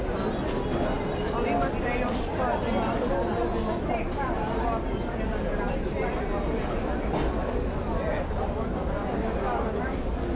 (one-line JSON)
{"title": "Narodni trg, Pula, Chorwacja - marketplace", "date": "2021-09-10 11:43:00", "description": "produce market in Pula. place bustling with customers and vendors. (roland r-07)", "latitude": "44.87", "longitude": "13.85", "altitude": "7", "timezone": "Europe/Zagreb"}